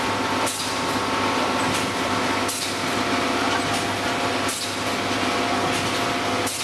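HMK1600 corner-spout doypack packaging machine running: a steady motor hum with a short hiss of air about every two seconds, four times, as its pneumatic cylinders cycle.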